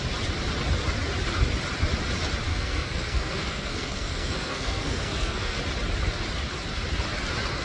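Wind buffeting the microphone in an uneven low rumble over the steady wash of surf breaking on a rocky shore.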